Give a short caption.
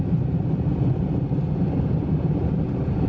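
Cabin noise of a McDonnell Douglas MD-88 at takeoff power, its rear-mounted Pratt & Whitney JT8D turbofans running through the takeoff roll, liftoff and initial climb: a loud, steady rumble with a constant hum.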